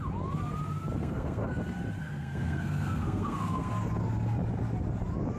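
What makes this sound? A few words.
siren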